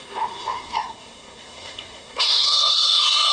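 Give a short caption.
A kitten meowing.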